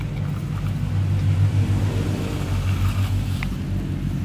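An engine running steadily with a low hum, and a faint single click about three and a half seconds in.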